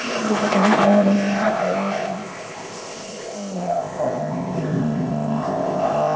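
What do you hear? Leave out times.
Ford Focus WRC rally car's turbocharged four-cylinder engine revving hard, its pitch rising and falling again and again as the car spins doughnuts, with tyre squeal.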